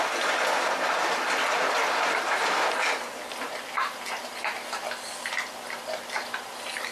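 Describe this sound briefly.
Chinese Shar-Pei puppy chewing raw chicken ribs.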